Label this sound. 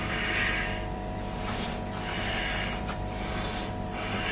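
breathing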